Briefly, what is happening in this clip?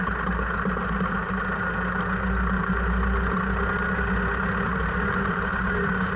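Zetor tractor's diesel engine running steadily as it drives, heard close to its upright exhaust pipe.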